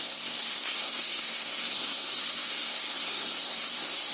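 Potato and eggplant cubes with chopped garlic sizzling in oil in a non-stick frying pan: a steady hiss, with a single light click about a second in.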